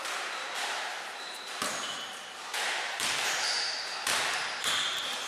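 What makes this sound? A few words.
basketball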